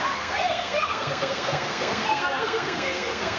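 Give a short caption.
Steady rush of circulating water in a stingray touch pool, with indistinct chatter from many voices throughout.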